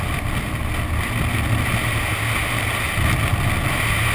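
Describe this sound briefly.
Nissan 370Z's 3.7-litre V6 engine being driven hard on a wet track, heard with rushing wind and tyre spray on a camera mounted outside the car.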